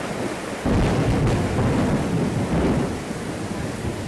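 Heavy rain pouring steadily; about a second in, a loud clap of thunder breaks in and rumbles for about two seconds before fading back under the rain.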